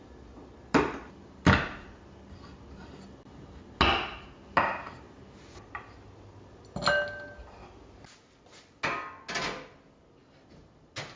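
Kitchen knife chopping a bar of chocolate on a wooden cutting board: about nine separate sharp chops, several in quick pairs.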